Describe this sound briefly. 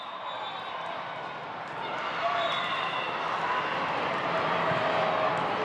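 Crowd of spectators and players shouting and calling during a volleyball rally in a large echoing hall.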